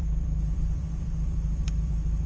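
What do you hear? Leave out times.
Steady low drone of a UAZ-2206 van's engine and road noise heard inside the cab while driving.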